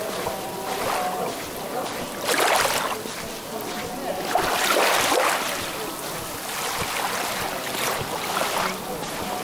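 Small waves washing in at the shore, two louder swells of hiss a couple of seconds apart over a steady low wash of water.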